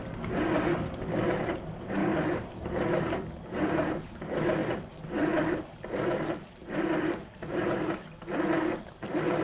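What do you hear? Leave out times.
Brastemp Eggo 1 kg mini washer agitating a load of tablecloths in its final rinse.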